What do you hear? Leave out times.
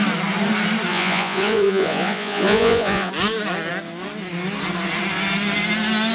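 Several enduro motorcycle engines running hard on a motocross track, their pitch rising and falling with throttle and gear changes, some revving close by and others further off.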